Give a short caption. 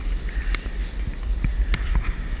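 A dead doe being dragged over a fallen log and through dry leaf litter: rustling leaves with scattered knocks and clicks.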